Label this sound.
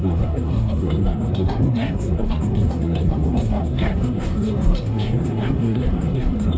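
workshop machinery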